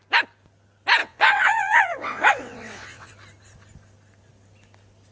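Umbrella cockatoo imitating a dog's bark: three short barks, a wavering whine-like call, then one more bark.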